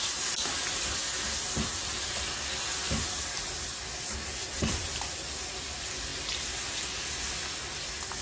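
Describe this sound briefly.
Pepper leaves being stirred in a pan of boiling water: a steady bubbling hiss, with a few sharp clicks of the spoon against the pan.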